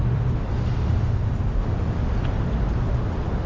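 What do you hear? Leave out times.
Steady low rumble of road and wind noise while cycling along a city street, with motor traffic around.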